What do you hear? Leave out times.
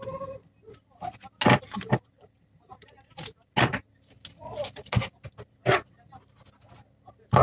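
Kitchen knife chopping through raw chicken onto a wooden cutting board.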